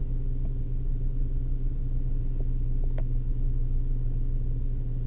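Steady low drone of a 2013 Ford Focus idling, heard inside the cabin, with a couple of faint clicks about halfway through.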